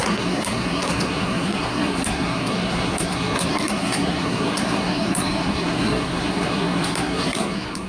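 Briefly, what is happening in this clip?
Tabby kitten eating dry kibble from a stainless steel bowl: scattered crisp crunches and clicks over a steady low hum.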